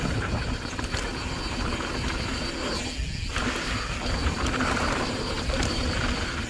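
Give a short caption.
Mountain bike riding fast down a hard-packed dirt trail: wind rushing over the camera microphone and tyres rumbling on the dirt, with the rear hub's freewheel ratcheting while coasting. The steady noise briefly dips several times.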